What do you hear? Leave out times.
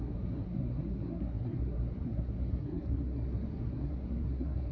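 Boeing 757-200 airliner cabin noise heard from a window seat over the wing during descent: a steady, low, even rush of engines and airflow, with a faint thin high tone above it.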